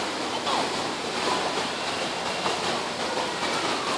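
Steady rushing and sloshing of water in a shallow stingray touch tank, its surface churned by rays crowding at the edge.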